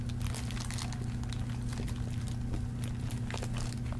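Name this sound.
eating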